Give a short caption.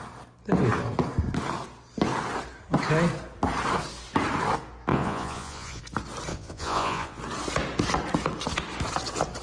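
A plastic wallpaper smoother rubbing over pasted natural veneer wallcovering, worked up and down along a fresh double-cut seam, with frequent short knocks and taps as the tool and hand handle the paper.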